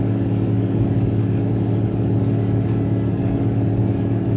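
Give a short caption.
Caterpillar motor grader's diesel engine running at a steady, unchanging pitch, heard from inside the cab.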